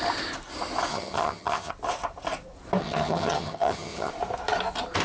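A lawnmower's plastic engine cover being pressed and worked back into place over the engine: irregular plastic rubbing and scraping with scattered clicks and knocks.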